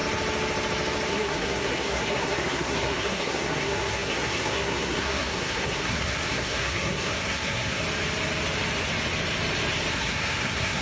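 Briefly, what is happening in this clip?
A bottle-cap compression moulding machine and its cap line running: a loud, steady mechanical clatter and hum.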